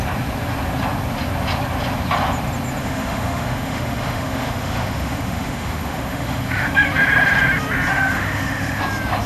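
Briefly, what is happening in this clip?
Log train wagons rolling over a concrete rail bridge at a distance.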